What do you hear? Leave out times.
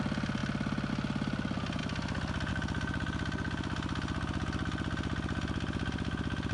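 Kubota two-wheel walking tractor's single-cylinder diesel engine running with a fast, even knock.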